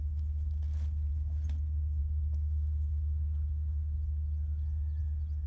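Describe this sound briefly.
Steady, loud low rumble.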